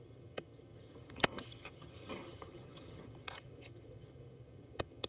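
A few sharp taps of a stylus tip on a tablet's glass screen, the loudest about one and a half seconds in and a quick pair past the middle, over a steady low hum.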